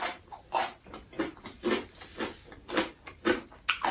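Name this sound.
chewing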